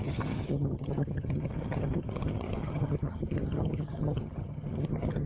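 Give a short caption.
Wind buffeting an action camera's microphone, with rattling and knocking from a mountain bike rolling over rough trail.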